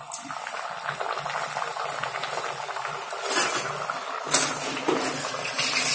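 Hot oil sizzling steadily in a steel frying pan as food fries in it, with a single sharp tap about four and a half seconds in.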